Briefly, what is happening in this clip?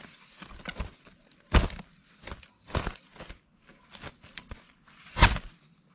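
A woven bamboo basket trap being handled as a hand reaches under it to grab a trapped bird. It gives irregular rustles and knocks of bamboo and leaf litter.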